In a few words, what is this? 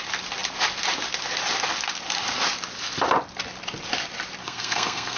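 plastic wrap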